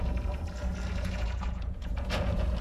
Arivaca Desert (Arizona) - Windmill screaming in the desert
A windmill in the desert of Arizona is screaming while the wind is coming. Those windmills are used to pump water, in order to give water to cattle or wild animals for hunting. The screaming is produced naturally by the central mast on a piece of wood (part of the windmill).
Recorded during a scouting for an upcoming sound art project in Arizona (to be done in 2022).
Many thanks to Barry, Mimi and Jay for their help.
Recorded by a Sound Devices MixPre6
With a MS Schoeps Setup CCM41 + CCM8 in a Zephyx windscreen by Cinela, and a Geofon by LOM (for the metallic sounds)
Sound Ref: AZ210816T005
Recorded on 16th of August 2021
GPS: 31.625619, -111.325112